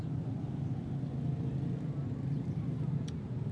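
A steady low engine rumble, like nearby road traffic, running unbroken, with one short click about three seconds in.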